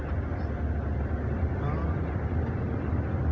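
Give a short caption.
Steady low rumble of a Toyota car's engine and tyres heard from inside the cabin while driving.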